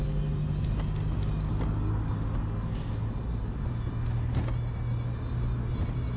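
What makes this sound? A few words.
horn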